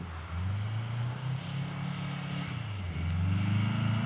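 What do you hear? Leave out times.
Car engine revving up and down over and over as the car spins in the snow.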